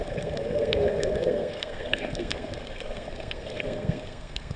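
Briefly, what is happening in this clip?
Underwater sound through a GoPro's waterproof housing.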